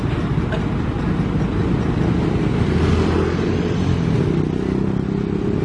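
Heavy diesel engine running steadily, with a motorcycle passing by about three seconds in.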